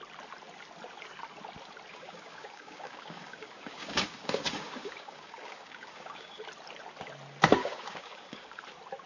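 Shallow creek trickling over and between rocks. Twice about halfway through, and loudest about seven and a half seconds in, footsteps knock sharply on the rocks, the last with a low thump.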